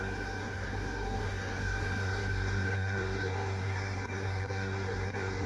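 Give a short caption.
Electric motor of a pottery workshop machine running steadily.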